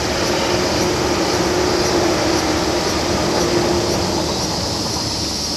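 JR 115 series electric multiple unit running past, a steady rumble of wheels and motors with a held hum that ends about four and a half seconds in. Cicadas shrill steadily throughout.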